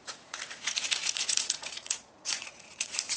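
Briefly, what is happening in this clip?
Kitchen utensils and dishes being handled.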